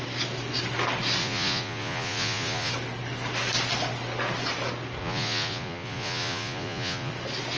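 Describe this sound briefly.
Cloth rag rubbing wood stain onto a wooden wagon bed and slats.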